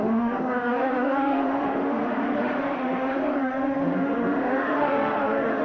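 Several 1600 cc autocross buggies racing on a dirt track, their engines revving high together and overlapping, the pitches rising and falling as they come out of a corner and accelerate away.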